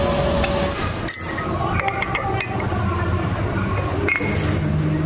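Light metallic clinks and clicks, as of steel parts or tools being handled. A steady hum stops about a second in.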